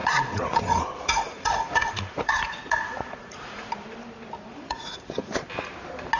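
Metal spoon clinking and scraping against a ceramic bowl, scooping out the last of the porridge: a quick, irregular run of sharp clicks, some ringing briefly.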